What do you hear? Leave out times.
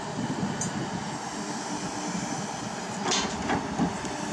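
Kobelco SK200 hydraulic excavator's diesel engine running steadily under working load, with high squeals from the machine's hydraulics and metal parts.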